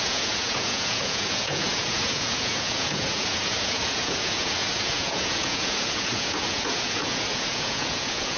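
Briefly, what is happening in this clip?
Scattered small metallic clicks and taps as screws are tightened with a screwdriver on a stainless steel antenna mount plate, over a steady hiss.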